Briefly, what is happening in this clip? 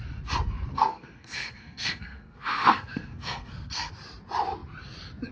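A man breathing hard from the exertion of Navy SEAL burpees.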